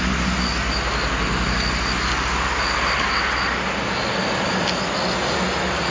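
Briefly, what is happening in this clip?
Classic car engine pulling away up a climbing corner.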